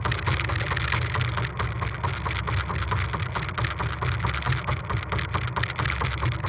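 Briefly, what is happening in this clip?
Small fishing boat's motor running at speed.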